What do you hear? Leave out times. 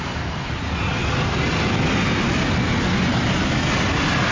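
Airbus A320 jet airliner landing, its turbofan engines making a loud steady rushing noise over a low hum.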